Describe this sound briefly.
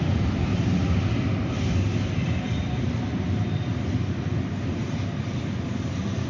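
Sydney Trains electric passenger train at an underground platform.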